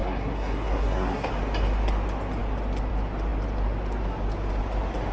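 City street traffic: a steady low engine rumble under a continuous wash of road and street noise, with a few faint clicks.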